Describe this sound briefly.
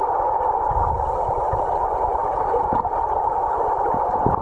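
Muffled underwater noise picked up through a GoPro's waterproof housing: a steady hiss with scattered low thumps.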